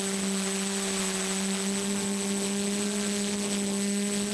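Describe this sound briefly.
QAV 500 quadcopter's electric motors and propellers running in flight: a steady buzzing hum whose pitch wavers slightly as the throttle shifts, heard close up from the camera on the drone. A thin, steady high whine sits above it.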